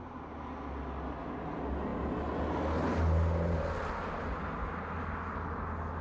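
MINI Roadster driving past: a low engine hum and tyre and road noise build to a peak about two and a half seconds in, then ease off a little.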